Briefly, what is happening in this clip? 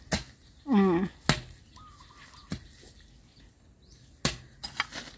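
Hoe blade chopping and scraping soil around the base of a newly planted shrub: a string of irregular dull strikes.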